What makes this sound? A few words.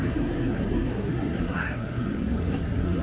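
road traffic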